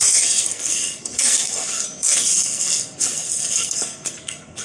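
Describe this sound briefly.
A flat metal spatula scrapes around a metal kadai, stirring roasting mixed pulses, wheat and nuts that rattle against the pan.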